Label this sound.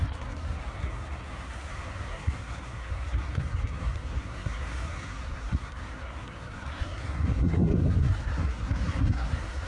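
wind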